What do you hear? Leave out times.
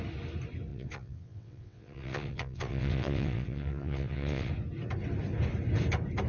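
Gusting blizzard wind with wet snow ticking irregularly against a window pane.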